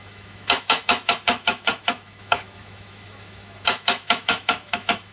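Chef's knife slicing button mushrooms on a plastic cutting board: two quick runs of knife taps against the board, about six a second, with a single tap between them.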